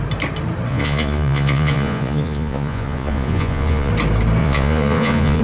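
Hydraulic trolley jack being pumped to lift a car, with sharp metallic clicks about twice a second over a low steady hum that slowly grows louder.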